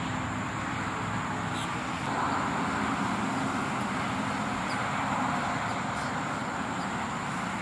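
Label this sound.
engine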